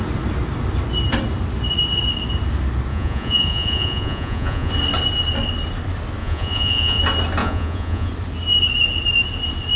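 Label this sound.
freight train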